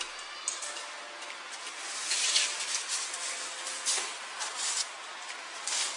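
Scattered crackling and rustling of a crisp, flaky puff-pastry wafer being handled and bitten, in short irregular bursts, the loudest about two seconds in.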